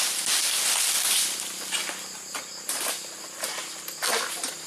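Long-poled egrek harvesting sickle cutting at the base of an oil palm frond: its curved blade pulled through the stalk in short, sharp scraping strokes, several in the first second and a half and another a little after four seconds.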